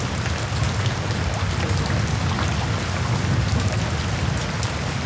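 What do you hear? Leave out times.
Steady rain falling, a constant hiss with many separate drops ticking and splashing, over a steady low rumble.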